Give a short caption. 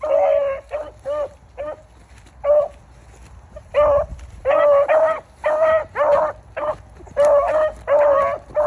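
Rabbit hounds baying on a rabbit's scent trail: bursts of repeated short barks mixed with longer drawn notes, with a couple of brief lulls. The baying is the sign that the hounds are on the track.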